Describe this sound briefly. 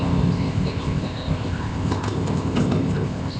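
Eatery background noise: a low steady murmur with scattered clinks, typical of bowls and utensils.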